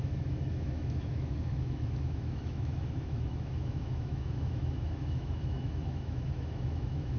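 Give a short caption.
Inside a moving MTR East Rail Line R-Train, the Hyundai Rotem electric multiple unit: the steady low rumble of the car running along the track at speed.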